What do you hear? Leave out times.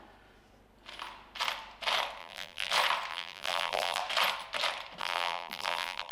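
Steel screws and bolts clinking and rattling as a hand rummages through metal parts trays picking pieces out. It comes in irregular bursts of sharp clinks.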